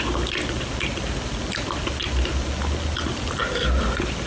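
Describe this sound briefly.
Close-miked chewing and wet mouth sounds of a person eating a seafood boil in sauce, with many sharp wet clicks and smacks.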